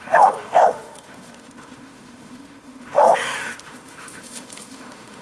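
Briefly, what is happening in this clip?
Small white dog barking up at a crow in a tree.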